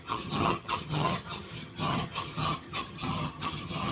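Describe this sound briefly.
Large tailoring scissors cutting through cloth.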